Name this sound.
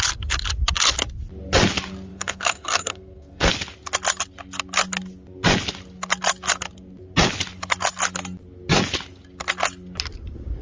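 rifle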